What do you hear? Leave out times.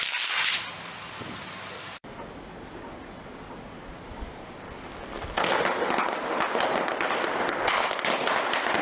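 Car tyre rolling over a strip of plastic packets of small candies on concrete.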